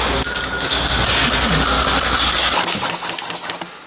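A steady rumbling noise that cuts off suddenly near three seconds in. A quick string of sharp cracks follows: airsoft gun shots, several a second.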